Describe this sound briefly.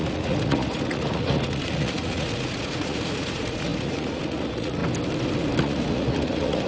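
Rain pattering on a car's roof and windshield, heard from inside the car, over the steady rumble of a freight train's autorack cars rolling past, with a few sharp clicks scattered through.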